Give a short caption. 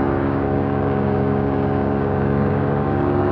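Two-stroke paramotor engine and propeller running steadily in flight, the pitch drifting slightly up and down.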